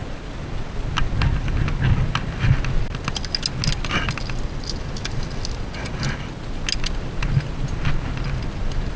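Metal climbing hardware (carabiners and protection gear) clinking and jangling in scattered sharp clicks as the climber moves up the crack. The sharpest clinks come about three and a half and seven seconds in.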